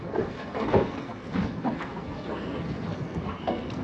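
Water lapping and slapping against the hull of a drifting boat in irregular surges, with wind on the microphone.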